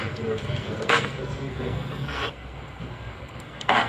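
A spoon stirring thick lentil stew in a pot, scraping along the pan with a couple of short strokes in the first second or so, then going quieter after about two and a half seconds.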